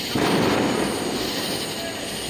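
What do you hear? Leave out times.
Fireworks going off: a series of booms.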